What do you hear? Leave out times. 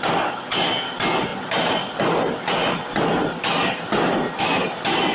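Large open-die forging power hammer pounding a red-hot steel billet.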